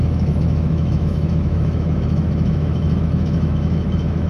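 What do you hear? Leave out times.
Steady running noise inside a Northern Ireland Railways CAF Class 3000 diesel multiple unit at speed: a low, even drone with rail noise over it, unchanging throughout.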